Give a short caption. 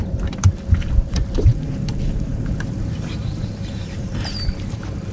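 Sounds from the deck of a bass boat: wind rumbling on the microphone, a faint steady hum, and scattered light clicks and knocks of fishing gear.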